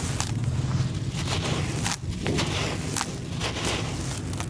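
Dry, dusty dirt crunching and crumbling in bare hands and sifting down into a plastic basin with a little water: a dense gritty crackle of many small clicks, with a short break about two seconds in.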